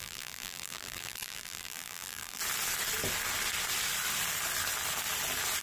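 Mushrooms, onion and red spinach stems frying in a nonstick wok: a steady sizzle that grows fuller about two seconds in, with a few light clicks in the first second and a half as the stems go in and are stirred with a silicone spatula.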